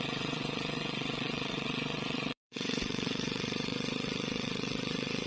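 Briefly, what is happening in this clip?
Fishing boat's engine running steadily at a constant speed, broken by four brief gaps of silence.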